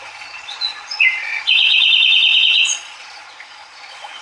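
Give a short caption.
Songbirds calling.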